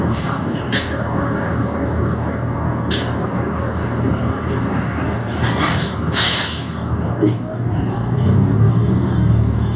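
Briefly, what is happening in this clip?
City bus engine running steadily, heard from inside the cabin.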